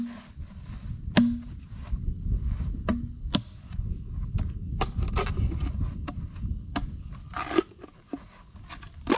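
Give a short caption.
Irregular sharp knocks, cracks and scrapes of a knife chopping and shaving wood to make a cup and chopsticks, some blows with a short hollow ring, over a steady low rumble.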